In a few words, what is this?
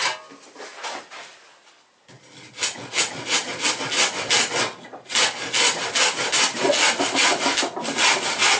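handsaw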